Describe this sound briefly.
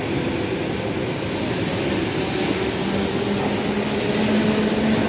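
ED4M electric multiple unit pulling out along the platform and gathering speed.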